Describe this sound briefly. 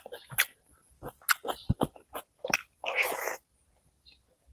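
Close-miked chewing of spiced fried eggs eaten by hand: an irregular run of short crunches and mouth clicks.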